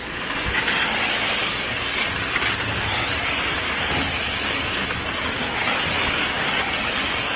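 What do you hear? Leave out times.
1/8 scale electric on-road RC cars racing around a tarmac circuit: a high whirring hiss of motors and tyres that swells and fades as the cars pass and move away.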